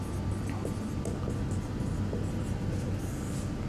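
Marker pen writing on a whiteboard: faint scratchy strokes of the felt tip against the board, with one sharp click about a second in.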